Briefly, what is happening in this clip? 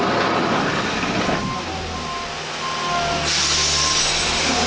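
Rear-loading McNeilus garbage truck idling.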